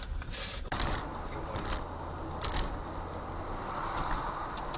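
Steady low road and engine rumble heard from inside a moving car, starting suddenly about a second in, with a few light clicks.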